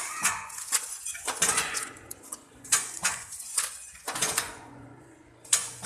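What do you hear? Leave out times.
High-speed pouch packing machine running in a repeating cycle.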